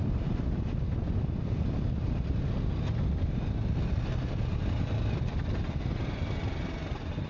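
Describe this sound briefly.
Motorcycle underway heard from the rider's seat: engine running under a heavy low rumble of wind and road noise.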